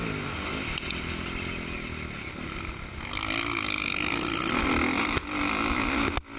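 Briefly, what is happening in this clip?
Motocross dirt bike engine revving up and falling back over and over as the rider accelerates and slows through the turns, heard close up from a helmet camera with wind noise.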